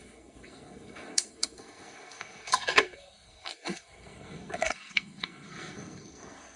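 A DVD player's disc tray closing on a loaded disc and its controls being pressed: a scattered series of light mechanical clicks and clunks, the loudest a quick cluster about two and a half seconds in.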